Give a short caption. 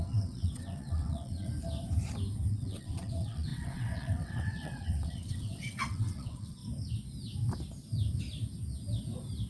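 Outdoor ambience: birds chirping and calling now and then over a constant low rumble of handling and rustling, with a faint steady high-pitched tone.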